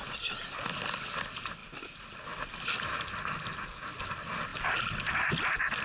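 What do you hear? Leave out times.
Handling noise of a jigging rod and reel on an inflatable rubber boat: scattered knocks and rustles over water sounds against the boat.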